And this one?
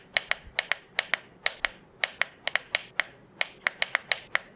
Pressing the Button of a Mosquito Killer Racquet
Sound of pressing the push button switch of a mosquito racquet. Recorded using Xiaomi 11 Lite NE. Removed noise in Audacity.
Recorded by Joseph
button, click, item, mosquito-bat, press, push, racquet, short, switch, tech